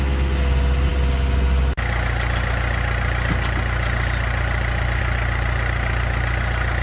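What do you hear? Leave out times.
Engines of a mini excavator and a small dump cart running steadily while filling in a grave.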